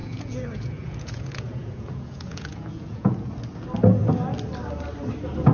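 Indistinct voices of several people talking in a stone hall, with a couple of sharp knocks, one a little past two and a half seconds in and one near the end.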